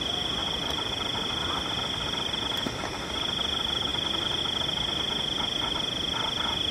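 Night insects trilling in a steady, high, continuous note, with a brief break about three seconds in.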